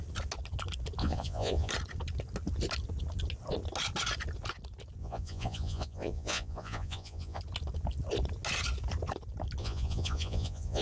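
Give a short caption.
Close-miked eating of chickpea-and-yogurt chaat: moist chewing with crunchy bits, and a metal spoon clinking and scraping on a steel plate in irregular sharp clicks.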